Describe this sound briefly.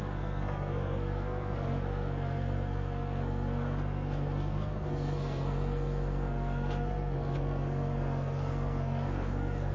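Kubota KX057-4 mini excavator's diesel engine running steadily, heard from the operator's seat.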